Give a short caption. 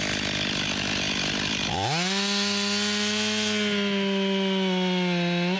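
Stihl two-stroke chainsaw cutting a thick Southern magnolia trunk.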